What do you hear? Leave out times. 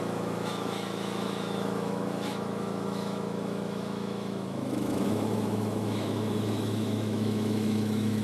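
Cub Cadet XT1 lawn tractor's engine running steadily as the tractor drives off under its own power on a test run after a transmission repair.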